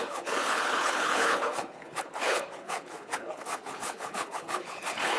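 Handsaw cutting wood, run through the gap of a miter joint to true it, in quick, regular strokes from about one and a half seconds in.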